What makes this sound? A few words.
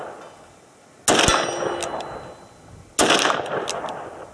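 revolver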